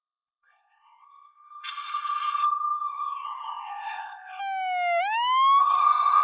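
Police siren wailing: after a silent start it rises in pitch about half a second in, holds, sinks slowly, then rises again and grows louder near the end. A brief hiss cuts in about one and a half seconds in.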